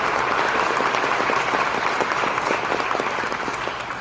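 Audience applauding, dense clapping that eases off slightly near the end.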